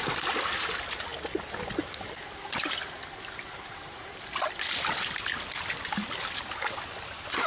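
Splashing in shallow stream water around a large catfish: a string of sharp splashes over a steady trickle, the loudest about three seconds in and another cluster near the end.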